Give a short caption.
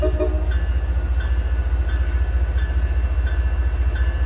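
MBTA commuter trains passing through a station.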